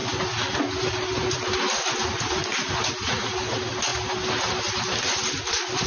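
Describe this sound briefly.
A fishing boat's engine drone and rushing water spray along the hull, with a steady hum, broken by frequent irregular sharp slaps and knocks as pole-caught tuna are swung aboard and thrash on the deck.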